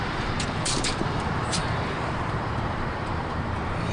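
Steady low vehicle rumble, with a few light sharp clicks between about half a second and two seconds in.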